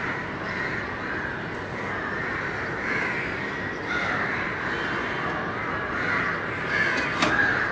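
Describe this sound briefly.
House crows cawing repeatedly over a steady background hum of outdoor ambience.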